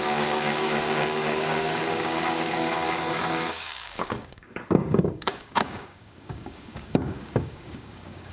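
Small cordless electric ratchet running steadily for about four seconds as it spins out a bolt holding a truck-bed tie-down, then stopping suddenly. A few light clicks and knocks follow.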